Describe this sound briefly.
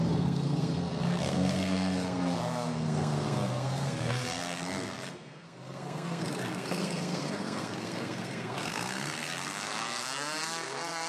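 Demolition derby cars' engines revving, rising and falling in pitch as the cars manoeuvre.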